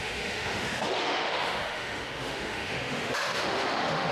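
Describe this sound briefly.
Candlepin bowling alley clatter.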